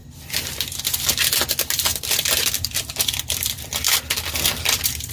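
Foil wrapper of a 2019 Score football card pack crinkling as it is handled and opened: a dense, irregular run of crackles starting about half a second in.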